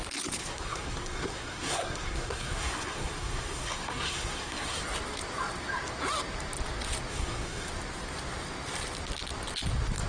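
Handling noises as a boot and plastic shin armor are worked onto a leg: rustling and scraping with scattered sharp clicks, growing louder in the last couple of seconds.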